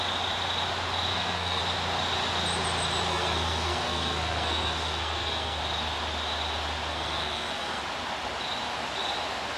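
Steady rush of water pouring through the creek's tailwater, with a low engine-like hum that swells to a peak about three and a half seconds in and dies away about seven and a half seconds in.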